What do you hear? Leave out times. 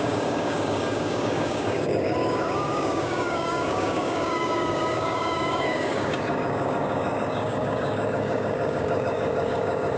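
Simulated diesel truck engine running steadily under load.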